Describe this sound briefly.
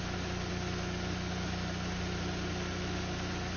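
Steady hiss with a constant low hum underneath, unchanging throughout, with no other sounds.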